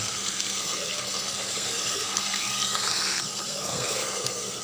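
Beef and greens sizzling and bubbling in sauce in a wok, a steady hiss.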